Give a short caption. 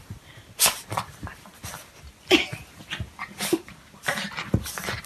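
Yorkshire terrier rubbing and squirming on a bed comforter to dry itself after a bath: irregular short scuffles of fabric mixed with the dog's snuffling breaths.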